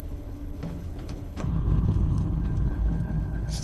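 A low, deep rumbling drone that swells up about one and a half seconds in and holds, with a thin steady high tone above it and a brief hiss near the end.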